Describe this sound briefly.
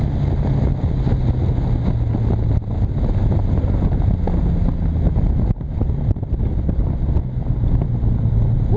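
Mitsubishi Lancer Evolution IV's turbocharged four-cylinder engine heard from inside the cabin, accelerating through the gears. Its pitch climbs in long sweeps broken by shifts.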